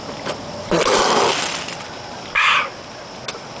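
A man's two harsh, breathy exhales after swallowing a swig of strong corn liquor: a longer one about a second in and a short one near the middle.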